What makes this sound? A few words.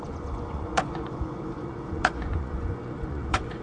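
ambient noise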